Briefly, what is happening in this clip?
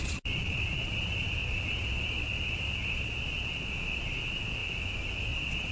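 Raccoon rustling and crackling through dry leaves in a few quick bursts, set against a faint, steady, high-pitched chorus.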